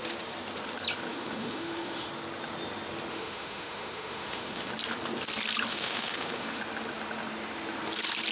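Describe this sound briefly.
Small birds bathing in a shallow bird bath, flicking their wings in the water.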